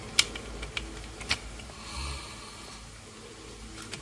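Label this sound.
plastic toy parts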